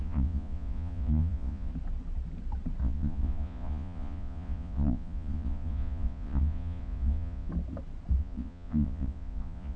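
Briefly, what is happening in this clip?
Water slapping and knocking against the hull of a small open boat, a run of irregular low thumps with a few sharper knocks.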